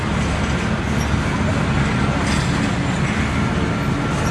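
Double-stack intermodal freight train passing: a steady, loud noise of steel wheels rolling on the rails.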